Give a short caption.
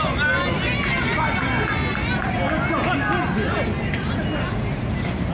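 Spectators talking in the background.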